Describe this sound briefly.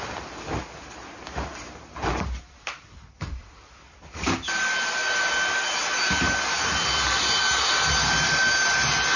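Vacuum cleaner running with knocks and bumps as it is moved about. Later its motor settles into a steady whine over the rushing air.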